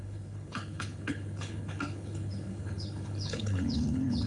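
A baby macaque gives a run of short, high, falling squeaks, several a second, through the second half. Before that come a few light clicks.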